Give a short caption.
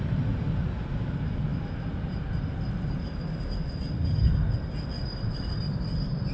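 EN57-type electric multiple unit trains running through the station, with a continuous rumble of wheels on rail.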